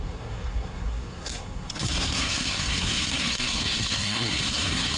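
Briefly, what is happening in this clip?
Scattered metallic clinks and knocks of tools and parts over a low steady rumble.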